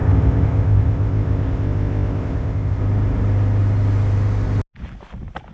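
Boat engine running steadily at speed, with the wash of the hull driving through choppy water, heard from inside the cabin. It cuts off suddenly about four and a half seconds in, leaving faint wind and a few knocks.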